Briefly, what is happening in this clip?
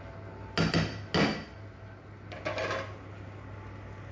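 A spoon stirring shrimp and chopped vegetables in a cooking pot.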